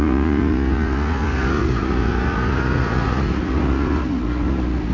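Kawasaki Ninja 400's parallel-twin engine pulling up through the gears: its pitch climbs, drops sharply on an upshift about two seconds in, climbs again and then evens out, and drops once more on another shift about four seconds in. Heavy wind rumble sits underneath at road speed.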